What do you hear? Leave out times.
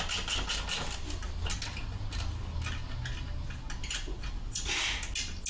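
Ratchet wrench clicking rapidly in two long runs with a short break between, tightening the muffler's mounting bolts, with a few sharper metal knocks and scrapes.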